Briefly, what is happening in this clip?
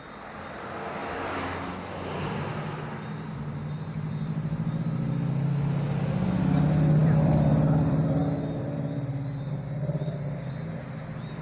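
Road traffic: vehicles passing close by one after another, each swelling and fading.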